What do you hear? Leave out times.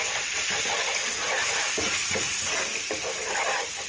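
Hot chili oil and soy-sauce mixture sizzling in a frying pan while a wooden spatula stirs it, with repeated scraping and tapping strokes against the pan.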